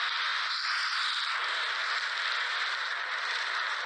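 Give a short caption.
Recording of heavy rain falling, a steady, even hiss with no thunder rumble.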